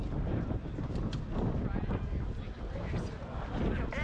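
Wind buffeting the microphone, a steady loud low rumble, over faint voices in a crowd.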